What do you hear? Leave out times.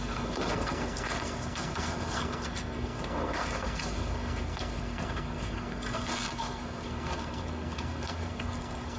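Scattered light metallic clicks and knocks of hands and tools working around an engine's accessory pulleys while a serpentine belt is fitted, over a steady low hum.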